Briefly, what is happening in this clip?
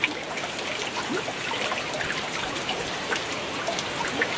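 Water drops falling from moss onto a shallow pool of water: a steady hiss of falling water dotted with many small splashing drips.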